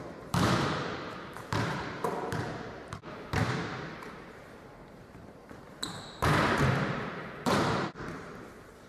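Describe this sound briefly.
A volleyball being struck and bouncing on a hardwood gym floor again and again, each hit echoing in the large hall, with short high sneaker squeaks on the court between hits.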